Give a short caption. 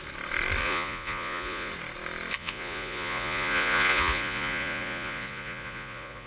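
Honda XR200 dirt bike's single-cylinder four-stroke engine ridden hard, revving up and falling back again and again through the gears. A few sharp knocks cut through the engine sound.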